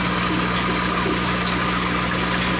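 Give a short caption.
Steady low electrical hum with a hiss over it, the running equipment of a room full of aquariums.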